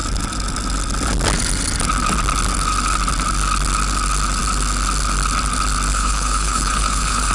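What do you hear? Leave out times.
Racing go-kart engine running at speed, heard loud from onboard the kart, its pitch rising and dipping a little through the corners, with a few brief knocks along the way.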